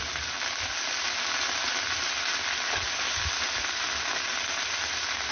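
Chopped coriander leaves sizzling in hot oil in a nonstick frying pan, with a silicone spatula now and then scraping and spreading them.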